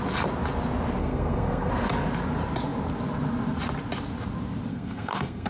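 A stack of Polaroid-style photo cards handled and flipped through: soft paper slides and flicks as cards are moved one by one, with one sharper snap of card on card about five seconds in.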